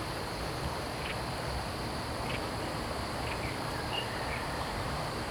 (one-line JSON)
{"title": "Shuishang Ln., Puli Township, Nantou County - Beside streams", "date": "2015-09-03 06:26:00", "description": "Beside streams, Insect sounds, Birds singing, Chicken sounds\nZoom H2n MS+XY", "latitude": "23.94", "longitude": "120.92", "altitude": "474", "timezone": "Asia/Taipei"}